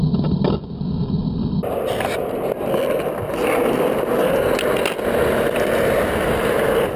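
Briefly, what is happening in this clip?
Skateboard wheels rolling steadily on smooth concrete, with repeated sharp wooden clacks at irregular intervals from the board's tail popping and the board landing during flatground tricks.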